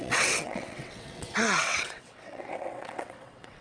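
A man breathing hard: two loud puffs of breath about a second apart, the second with a little voice in it, as after the effort of pushing a skateboard.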